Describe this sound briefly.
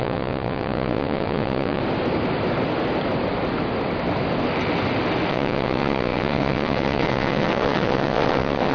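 Loud wind buffeting and crackling on the microphone of a moving motorboat, over the running of the boat's engine and the rush of the hull through the water.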